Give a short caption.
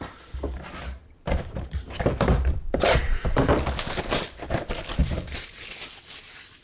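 Plastic shrink-wrap being torn and crinkled off a cardboard trading-card box, with knocks of the box being handled.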